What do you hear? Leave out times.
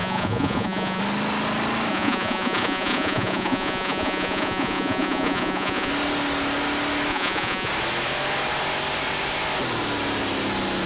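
Street stock race car's engine heard from inside the cockpit, running hard on a dirt oval. Its pitch falls away and climbs back up several times as the throttle is lifted and reapplied.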